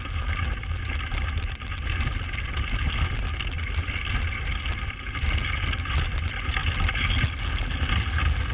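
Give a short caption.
Dog sled gliding over snow, heard through a camera mounted on the sled: a continuous rumble and scraping hiss from the runners and the shaking frame.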